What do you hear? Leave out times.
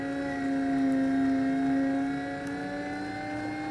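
Motor-driven meat grinder running with a steady whine as its auger grinds chocolate mini cones through the plate.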